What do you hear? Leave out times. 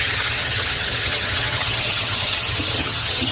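Chopped garlic frying in hot oil in a non-stick kadhai with a steady sizzling hiss.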